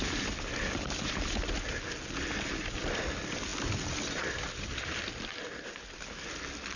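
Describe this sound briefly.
Mountain bike riding fast down a dirt singletrack: tyres running over soil and roots, with rattles and knocks from the bike over bumps, and wind rumbling on the microphone. The noise swells and eases as the trail changes.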